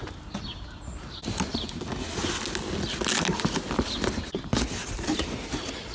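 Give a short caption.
Cardboard shipping box being slit open with a folding knife and its flaps pulled back: packing tape and cardboard scraping, tearing and rustling, with scattered sharp knocks.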